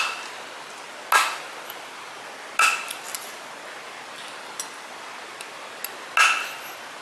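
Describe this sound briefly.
Sharp knocks on wood.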